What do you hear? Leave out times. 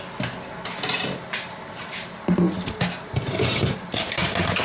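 Plastic cutting board clattering and knocking against the kitchen counter as it is handled and set down.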